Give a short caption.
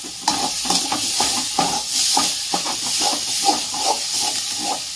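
Metal spoon stirring and scraping thick baingan bharta around a metal kadhai over a light sizzle, mixing in freshly added green coriander leaves.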